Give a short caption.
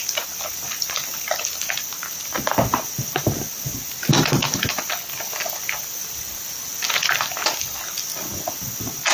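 Wet squelching and squishing of slightly soaked soap bars and flower-shaped sponges squeezed by hand in thick lather, coming in irregular bursts with small sharp pops and clicks.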